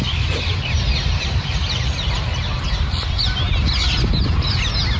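Many small birds chirping, a busy stream of short falling chirps, over a low rumble.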